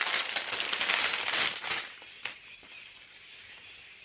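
Plastic packaging crinkling and rustling as a garment is unwrapped, dense and crackly for about two seconds, then quieter with a single click.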